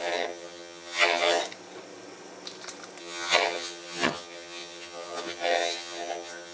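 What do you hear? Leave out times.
Kitchen knife cutting peaches on a cutting board.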